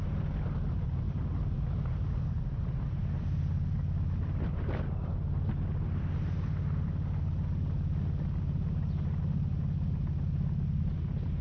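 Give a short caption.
Motorcycle engine running at a steady cruising speed, with wind rushing over the microphone.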